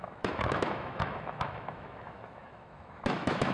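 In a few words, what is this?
fireworks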